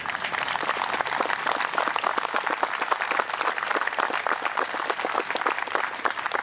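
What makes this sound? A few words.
crowd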